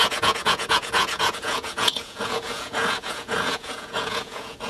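Fingers scratching frost off the inside of a frozen boat cabin window: rapid rasping strokes, several a second, thinning out near the end.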